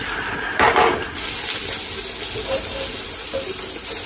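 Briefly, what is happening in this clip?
Beaten egg sizzling in a non-stick frying pan as it is stirred with a silicone spatula.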